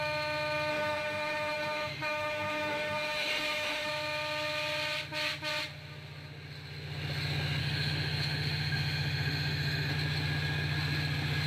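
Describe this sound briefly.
Diesel passenger train running at speed, heard from inside the carriage as a steady low drone.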